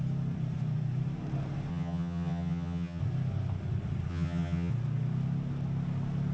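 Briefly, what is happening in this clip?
Kawasaki KRX side-by-side's parallel-twin engine running under load, a loud steady drone whose pitch steps up and down as the throttle changes.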